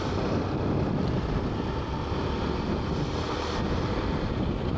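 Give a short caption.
Motorcycle being ridden on a highway: engine running under wind rushing over the microphone.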